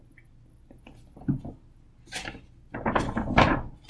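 Paper pages of a picture book being handled and turned: a few faint, short rustles and scrapes, mostly in the second half.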